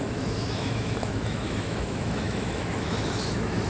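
Steady low mechanical hum with a rushing noise over it. It holds an even level without starting, stopping or changing.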